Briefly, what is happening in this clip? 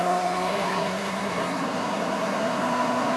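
Ford Pinto 2.1-litre four-cylinder race engine on Weber carburettors and an Ashley three-piece exhaust manifold, running loudly on an engine dyno.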